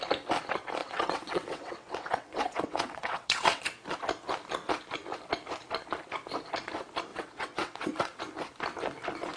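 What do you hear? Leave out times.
Close-miked eating: biting and chewing kimchi and pork trotter, with many short wet mouth clicks.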